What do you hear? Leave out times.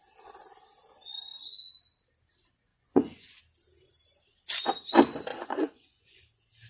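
Masking tape being peeled off a freshly spray-painted tail light lens: intermittent crackling and ripping of the tape, with several louder tears.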